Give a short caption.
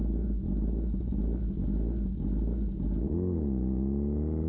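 Kawasaki ZX-10RR inline-four through an Arrow exhaust with the baffle removed, heard from on the bike.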